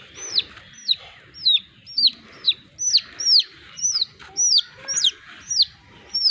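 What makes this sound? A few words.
chick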